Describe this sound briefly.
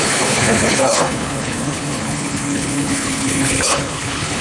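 Heavy truck engine running as vehicles pass slowly on a wet road, with several short horn toots.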